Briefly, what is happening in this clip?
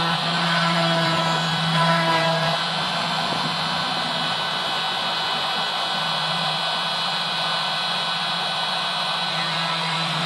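CNC router spindle running steadily with a high whine over a low hum as a small milling bit cuts clock gears out of a wooden board.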